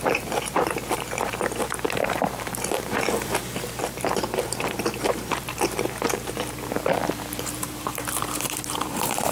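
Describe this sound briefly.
Close-up chewing and crunching of crusty chocolate bread ring.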